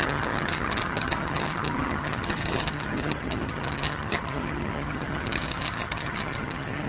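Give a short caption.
Steady wind and road noise on a bicycle-mounted camera's microphone while riding along a road, with frequent small knocks and rattles from the mount over bumps in the surface.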